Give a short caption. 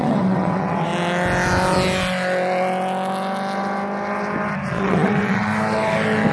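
Several Birkin Seven sports car engines running hard around the circuit, their pitch climbing through each gear and dropping at every shift, with more than one car heard at once.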